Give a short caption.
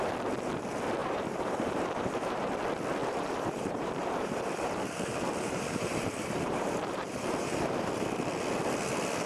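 Steady rush of wind and road noise at a camera mounted on the outside of a moving car, with no clear engine note or sudden events.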